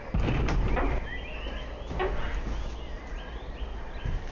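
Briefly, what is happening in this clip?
Early-morning ambience with small birds chirping.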